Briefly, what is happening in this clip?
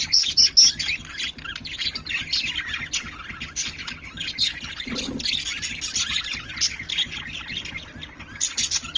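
A flock of budgerigars chirping and chattering nonstop, many birds calling over one another.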